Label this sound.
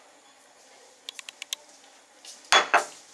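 glassware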